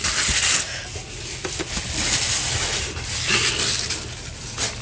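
Plastic wrap crinkling and rustling in several spells as a ball of garri fufu is unwrapped by hand.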